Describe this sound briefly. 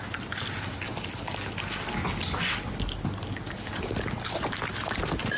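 Raccoon chewing and crunching food taken from a glass bowl.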